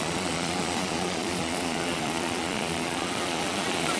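Ocean surf breaking on the beach, a steady, even rush of noise.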